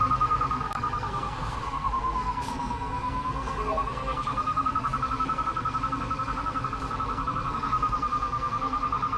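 Glider variometer sounding its climb tone: a rapid string of high beeps whose pitch sags a little about two and a half seconds in and then rises again, signalling strong lift in a thermal. Under it runs a low steady rumble in the cockpit.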